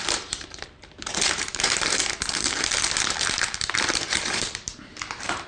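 Plastic packaging bag crinkling as it is handled, in irregular bouts with a short lull about half a second in and another near the end.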